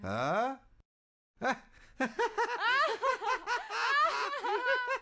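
A short falling voice-like glide, then high-pitched giggling in quick rapid pulses from about one and a half seconds in.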